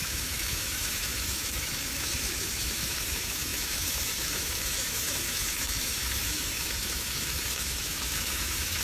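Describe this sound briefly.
Meat sizzling steadily in a small grill pan, a high frying hiss.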